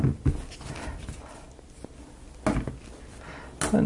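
Light clicks and knocks of thin laser-cut plywood model parts being handled and set down on a table: a few clicks at the start, then two single knocks later on.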